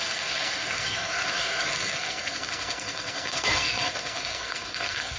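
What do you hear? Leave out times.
Masala sizzling in a hot iron kadai as boiled chickpeas and their cooking water go in and are stirred with a steel spatula; the sizzle slowly dies down as the liquid cools the pan.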